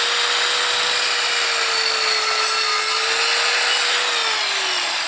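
Evolution R210SMS sliding mitre saw's 1500-watt motor running at full speed while its blade cuts through a wooden board on a bevel. Near the end the trigger is released and the motor winds down, its whine falling in pitch.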